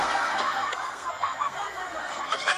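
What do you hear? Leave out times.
A person snickering.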